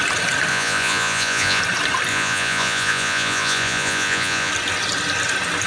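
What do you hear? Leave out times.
Toilet tank refilling: water hissing steadily through a newly installed universal fill valve, with a faint steady whine in the flow and water running into the tank. The flow is even, with none of the pulsing the old valve made.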